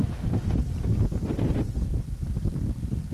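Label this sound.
wind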